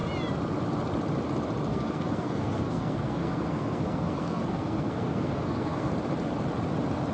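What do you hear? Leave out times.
Steady drone of fishing-boat engines running, blended with the wash of surf.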